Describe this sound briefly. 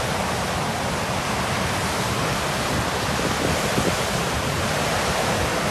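Lake Superior surf breaking on the shore: a steady, rushing wash of waves.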